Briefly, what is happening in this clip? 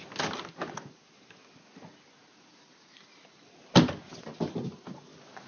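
A cat's paw tapping and scrabbling at a window pane.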